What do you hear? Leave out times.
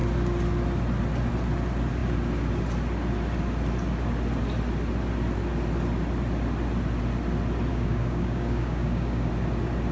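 Whirlpool bathtub jets running: a steady low hum from the jet pump motor under the rush and churn of water forced through the jets.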